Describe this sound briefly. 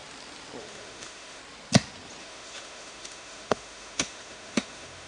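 A hand digging tool striking into the ground again and again while a hole is dug for a post.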